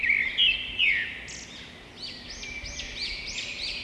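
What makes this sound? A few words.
bird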